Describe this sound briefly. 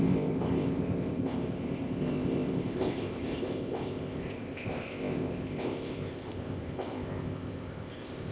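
Bakerloo line tube train (1972 Stock) running through the platform and out into the tunnel: a loud, steady rumble of steel wheels on rails.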